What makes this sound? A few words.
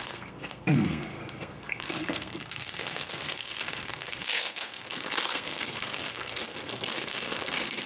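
plastic wrapping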